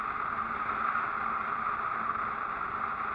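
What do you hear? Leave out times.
Steady road noise from a vehicle cruising along a highway: engine, tyres and wind rushing past a mounted camera, holding an even level throughout.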